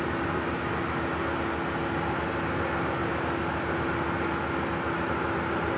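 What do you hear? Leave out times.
Air pump running steadily, inflating a rubber ship-launching airbag through its hose: a constant hum over a steady hiss.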